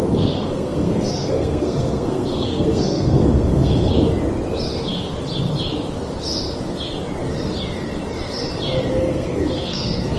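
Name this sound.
bird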